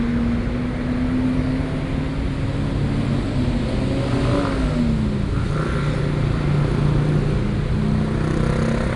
居安公園, Da’an Dist., Taipei City - In the park entrance
End of working hours, Footsteps and Traffic Sound